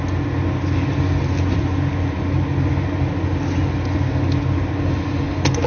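A steady low hum, with a few small clicks near the end as crimping pliers and crimp terminals are handled.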